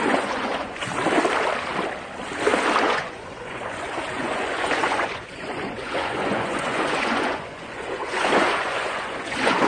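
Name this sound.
lake waves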